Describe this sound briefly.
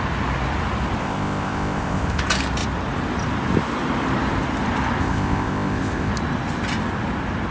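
Steady city street traffic noise, a wash of passing road traffic.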